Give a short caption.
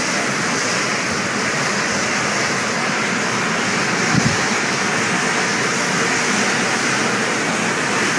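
Steady wash of storm surf breaking on the shore, mixed with wind.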